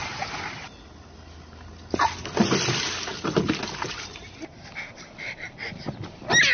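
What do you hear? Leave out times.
Water splashing in backyard paddling pools.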